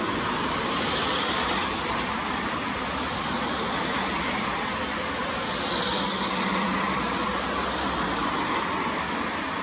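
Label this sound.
traffic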